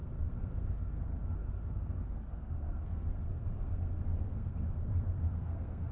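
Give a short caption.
Ride noise inside a moving bus.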